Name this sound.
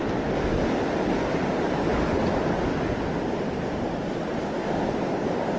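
ocean waves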